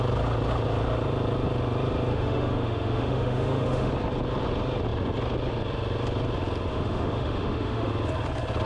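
Yamaha XT250's air-cooled single-cylinder four-stroke engine running at a steady, even pace while the bike is ridden along the trail.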